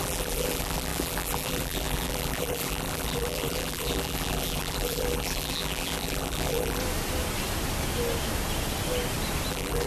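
Steady outdoor background hiss with a bird repeating short low call notes about once a second, and a few higher bird chirps in the middle.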